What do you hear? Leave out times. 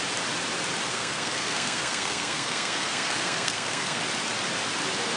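Heavy rain pouring steadily onto a wet street, a dense even hiss.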